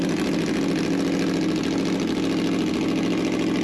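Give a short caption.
Aprilia RSV4 V4 engine idling steadily through an SC-Project carbon slip-on exhaust, just after start-up.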